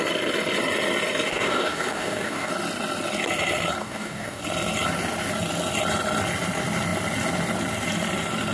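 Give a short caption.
Water pump running at full speed through a DIY PVC venturi into an aquarium tank: a steady rush of churning water and air bubbles as the venturi sucks in air.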